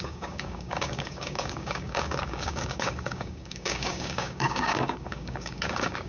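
A plastic fish-shipping bag crinkling as it is snipped open with scissors and handled, with scattered crackles throughout. Two sharper knocks come about four and a half seconds in.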